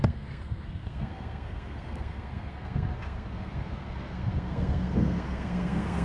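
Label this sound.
road traffic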